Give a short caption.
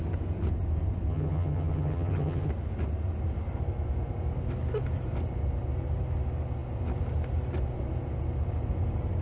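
A car driving slowly on a snow-covered road, heard from inside the cabin: a steady low rumble of engine and tyres, with scattered light clicks.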